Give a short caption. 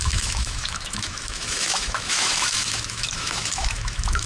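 Water trickling and dripping from a hanging Katadyn BeFree filter flask into a small metal pot.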